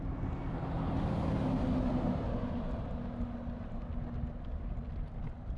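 A vehicle passing on the road alongside: its tyre and engine noise swells to a peak about one and a half seconds in, then fades. Under it is a steady low rumble of stroller wheels rolling over the dirt shoulder, with wind on the microphone.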